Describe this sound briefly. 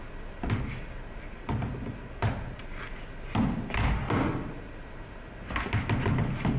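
Irregular knocks and thumps of a stuffed toy bumping about on a dresser top.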